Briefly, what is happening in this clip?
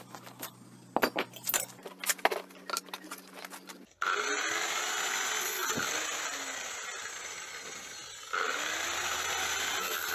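Scattered handling knocks and clicks.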